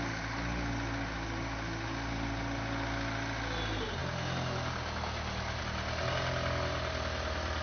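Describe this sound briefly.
Thaler KL 461/A mini loader's diesel engine running steadily. Its note shifts a few times.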